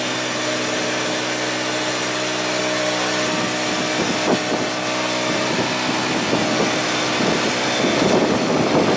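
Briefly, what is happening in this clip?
Woodland Mills HM122 bandsaw mill running.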